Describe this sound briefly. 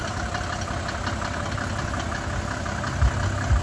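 Vehicle engine idling steadily.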